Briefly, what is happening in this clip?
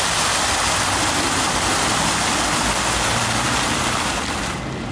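Fountain jets splashing steadily into their pool.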